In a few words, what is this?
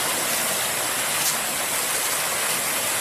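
river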